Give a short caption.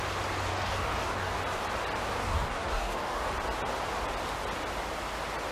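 Steady rushing of a river flowing over rocks and rapids.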